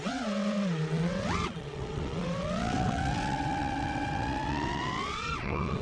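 Source One FPV quadcopter on a six-cell (6S) battery, its motors and propellers whining and changing pitch with the throttle. The pitch dips and rises in the first couple of seconds, climbs steadily for about three seconds, then falls away sharply about five and a half seconds in before picking up again near the end.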